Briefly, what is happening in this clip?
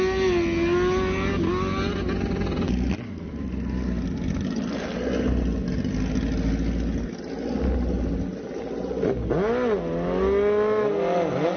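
Sport motorcycle engines idling and being revved, several at once, their pitch rising and falling again and again.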